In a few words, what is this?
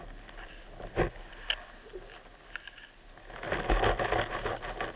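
scuba bubbles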